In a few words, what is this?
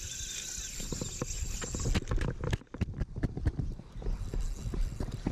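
fishing reel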